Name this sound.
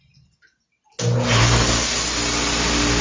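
parts washer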